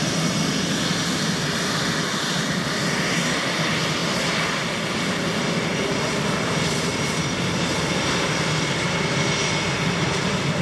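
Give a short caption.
Twin General Electric F404 turbofans of a CF-18 Hornet running at taxi power as the jet taxis past: a steady high turbine whine over jet rumble.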